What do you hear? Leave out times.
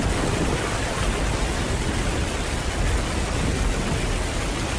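Heavy rain falling steadily.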